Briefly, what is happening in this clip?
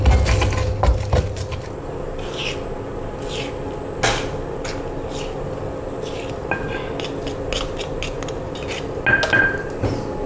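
Kitchen utensils knocking and clinking during spice preparation.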